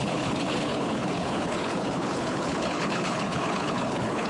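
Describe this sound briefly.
Automatic car wash heard from inside the car: a steady rush of water and foam spraying onto the glass over the hum of the wash machinery.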